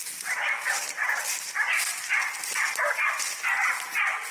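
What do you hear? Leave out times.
Hog dogs barking over and over.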